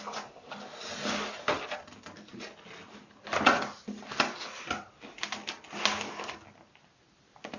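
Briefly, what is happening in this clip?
A string of light clicks, taps and rustles of objects being handled, irregular in timing.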